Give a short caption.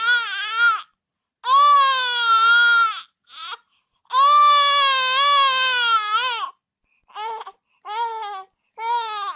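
An infant crying: a run of wailing cries with gaps between them, each rising and falling in pitch.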